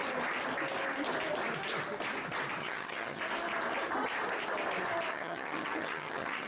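Small audience applauding steadily, with a few voices heard over the clapping.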